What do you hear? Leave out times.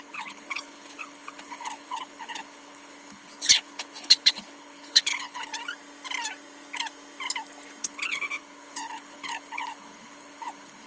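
Close-up eating sounds of whole shrimp being peeled by hand: shells cracking and tearing, with wet sucking and lip smacking.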